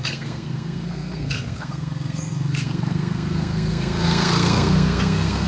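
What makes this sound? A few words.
engine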